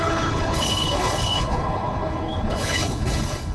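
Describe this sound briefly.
Batara Kresna railbus passing on a tight curve in street track, with a steady low rumble that fades as it draws away. A horn sounds as it passes.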